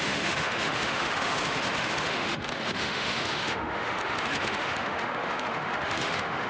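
Strong wind blowing across the microphone: a loud, gusty rush.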